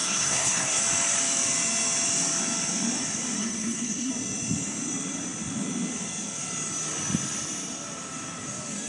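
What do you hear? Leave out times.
Blade SR radio-controlled helicopter hovering low: a steady high-pitched whine from its motor and rotors.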